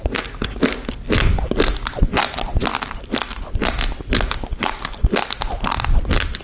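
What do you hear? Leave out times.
Raw basmati rice grains crunched between the teeth in rapid, continuous chewing, a dense run of sharp crisp cracks.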